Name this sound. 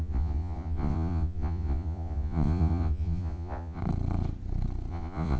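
cat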